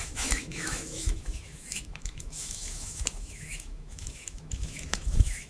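Close-miked ASMR trigger sounds: uneven hissing rubbing strokes with crisp clicks in between.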